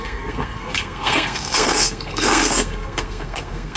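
Close-up eating sounds of a person chewing braised lamb shank meat: scattered wet mouth clicks, with two louder, longer noisy bites or sucks about two seconds in.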